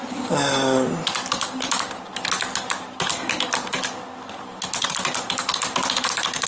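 Typing on a computer keyboard: quick runs of keystrokes, two bursts of clicking with a short pause between them.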